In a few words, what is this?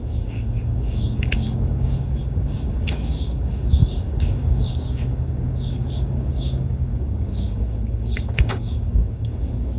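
pliers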